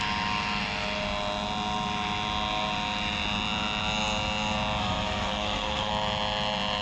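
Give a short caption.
Radio-control model aircraft's motor and propeller heard in flight from a distance as a steady, many-toned drone; the plane is fitted with an undersized propeller.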